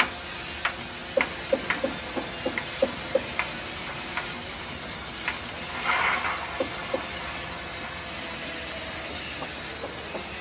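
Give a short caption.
Vertical band sawmill running with a steady hiss as its blade saws through a log.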